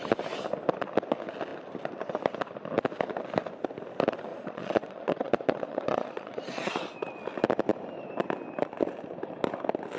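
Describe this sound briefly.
Consumer fireworks and firecrackers set off all around: a dense, unbroken crackle of bangs and cracks.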